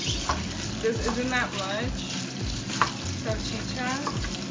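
Diced sausage sizzling in a nonstick frying pan while a wooden spoon stirs and scrapes through it, with a couple of sharp taps of the spoon against the pan.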